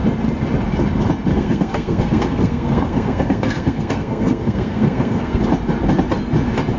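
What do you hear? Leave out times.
Express passenger train coaches rolling past at speed, wheels clattering steadily over the rail joints. Over the latter half a steady low hum joins the clatter.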